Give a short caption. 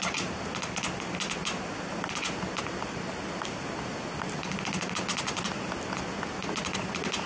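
Domestic cat chattering: short runs of rapid clicks from the jaw and teeth, several bursts with brief pauses between them.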